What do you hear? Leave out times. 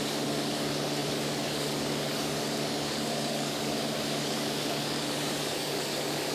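Mooney 201's four-cylinder Lycoming engine and propeller running steadily at cruise power of about 55%, heard from inside the cabin as a loud, even drone over a steady hiss.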